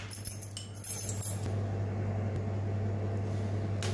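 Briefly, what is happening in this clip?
Scattered clicks, taps and scrapes of a Nokia Asha 310's plastic parts, battery and small hand tools (a knife and a screwdriver) being handled and pried at on a hard tiled floor as the phone is taken apart, over a steady low hum.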